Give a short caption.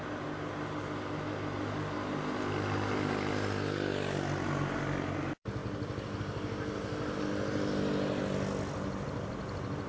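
An engine running steadily with a low hum.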